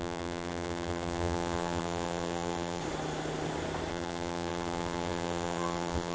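Small electric RC helicopter flying close by, its motor and rotors giving a steady whirring hum, with a brief low thump about six seconds in.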